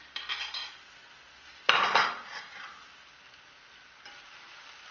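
A spoon clicks against a plate as crushed onion is scraped off it. About one and a half seconds in, the onion drops into hot oil in a frying pan with a loud burst of sizzling that fades to a low, steady sizzle.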